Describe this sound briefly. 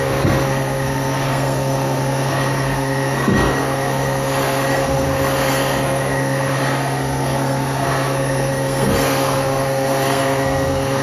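Haas VF-6/40 vertical machining centre running, a steady machine hum with several constant tones, while its table traverses.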